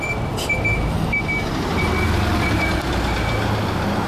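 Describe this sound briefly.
Isuzu Erga Type-B non-step city bus pulling in and standing at a stop: runs of short high beeps, several sharp air-brake hisses and a steady engine idle.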